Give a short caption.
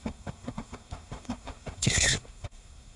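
Sped-up audio from a fast-forwarded screen recording: a quick run of faint ticks.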